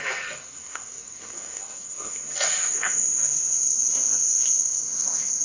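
Cicadas singing in a steady, high-pitched drone, with a few faint knocks underneath.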